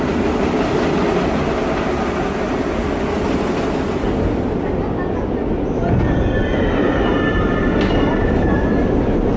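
Subway train running, heard from inside the car: a steady rumble, with a knock about six seconds in. A thin high squeal follows for a few seconds near the end.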